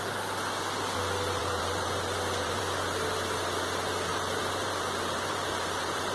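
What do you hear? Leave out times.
Heavy rain pouring down: a dense, steady hiss of falling water.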